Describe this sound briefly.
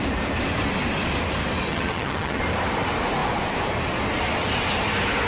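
Empty double-stack intermodal well cars of a freight train rolling past: a steady, loud rumble and rattle of steel wheels on rail, with a clickety-clack of wheels over the track.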